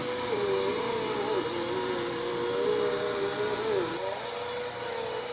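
Bissell PowerForce Compact upright vacuum cleaner running steadily over a rug, its motor tone wavering up and down in pitch. The owner thinks the sound means a clog somewhere in the vacuum.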